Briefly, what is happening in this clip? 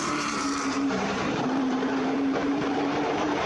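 Late model stock cars' V8 engines running at racing speed.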